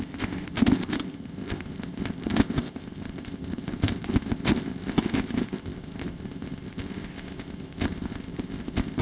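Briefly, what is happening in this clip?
Wind buffeting the microphone as a constant low rumble, broken by frequent sharp knocks and rattles from the camera jolting along a rough dirt trail at speed.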